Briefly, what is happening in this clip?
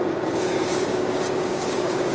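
Steady cabin noise of a VW Up cruising at highway speed: tyre roar on the asphalt and engine drone, with one even hum running through it.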